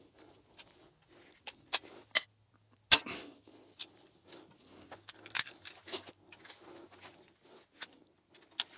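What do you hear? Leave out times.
Breaker bar and socket on the tight lower-block bolts of a Mini Cooper S N14 engine: sharp metallic cracks as the bolts break loose, with lighter clinks of the socket and bar between them. About four of the cracks stand out loud above the rest.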